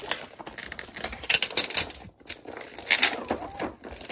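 Toy packaging crinkling and tearing in repeated short bursts as it is pulled open.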